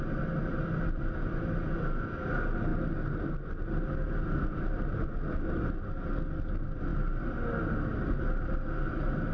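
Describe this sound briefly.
Cub Cadet LTX 1050 KW lawn tractor's engine running steadily under load while plowing snow, with a constant higher whine above the engine note.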